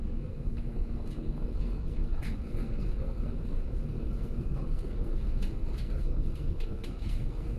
Hallbergmoos, Germany - S Bahn S8
S- Bahn, Line S8, In the compartment
6 May 2014